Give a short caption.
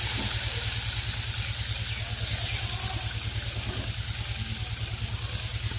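Marinated fish pieces sizzling on a grill over hot charcoal in a clay oven, the sizzle starting just after they are laid down, over a low, rapidly pulsing hum.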